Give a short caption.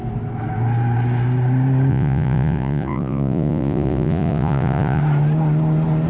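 Honda Civic Type R's turbocharged K20C1 four-cylinder running hard on track. Its pitch holds fairly steady.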